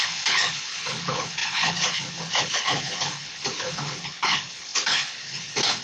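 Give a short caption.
Ground pork, beans and potatoes sizzling in a frying pan on a gas stove while a spatula stirs them, scraping and clacking against the pan many times at an irregular pace.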